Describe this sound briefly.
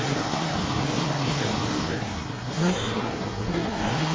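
Large truck's engine running steadily at a constant pitch while driving.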